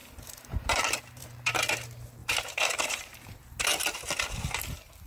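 Digging into stony earth: about six gritty scraping strokes of a hand tool, roughly one a second.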